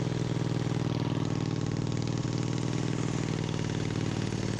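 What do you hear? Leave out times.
Wheel Horse lawn tractor's engine running steadily under load.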